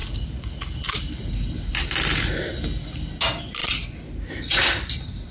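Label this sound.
hand tools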